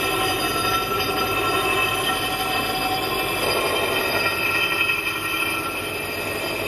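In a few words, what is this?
grinding wheel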